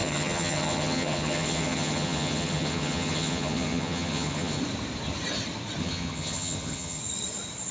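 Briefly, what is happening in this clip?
A long KTMB container freight train's loaded flat wagons rolling steadily past: a continuous rail rumble with the wheels clacking over the rail joints.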